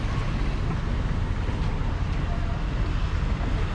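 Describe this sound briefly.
Wind buffeting the microphone: a steady, irregular low rumble with a lighter hiss above it.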